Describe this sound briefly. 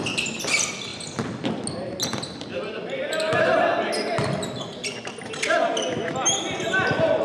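A basketball bouncing repeatedly on a hardwood gym floor amid players' footfalls and indistinct shouts, echoing in the large gym hall.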